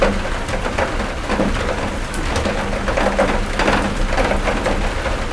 Heavy Rain, Malvern Wells, Worcestershire, UK - Rain Storm
From an overnight recording of rain on a horizontal metal door. Mix Pre 6 II with 2 x Sennheiser MKH 8020s.